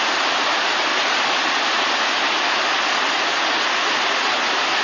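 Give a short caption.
Steady rush of river water tumbling over rocky rapids.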